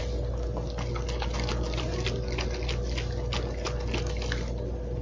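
Light clicks and taps, several a second and irregular, with a faint liquid sound; they stop about four and a half seconds in. A faint steady hum runs underneath.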